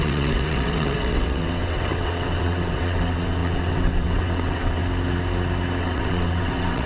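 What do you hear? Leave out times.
Light aircraft's piston engine and propeller running at low taxi power.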